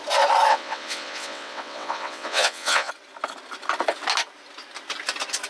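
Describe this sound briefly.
Pine panels, rails and dowels being handled and fitted together during a glue-up.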